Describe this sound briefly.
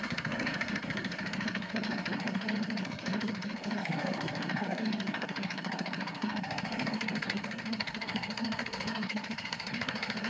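Kirloskar Varsha single-cylinder air-cooled diesel engine running steadily. The mechanic has diagnosed a worn-out cylinder bore and piston.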